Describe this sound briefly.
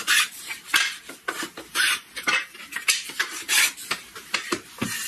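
Small wooden pieces being hand-worked on a workbench: quick, short rubbing strokes mixed with light clacks of wood on wood as pieces are picked up and set down, in an uneven, busy rhythm.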